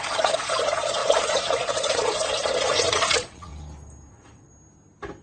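Water poured in a steady stream into a large pot on the stove, splashing on the pot's bottom, stopping abruptly about three seconds in. Two short light knocks follow near the end.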